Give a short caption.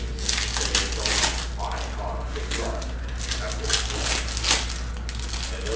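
Foil trading-card pack wrappers crinkling and tearing as Panini Prizm football packs are opened and the cards slid out and handled, in short bursts over a steady low hum.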